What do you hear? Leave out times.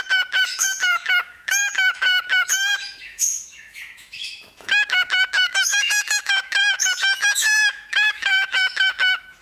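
Cockatiel calling right into a close microphone: long runs of rapid, pulsing whistled notes at a fairly steady pitch, broken by a few brief pauses.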